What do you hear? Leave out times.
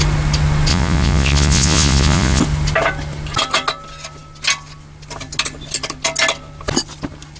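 Metal parts and fittings clinking and tapping as an air compressor is reassembled by hand, over a steady low hum.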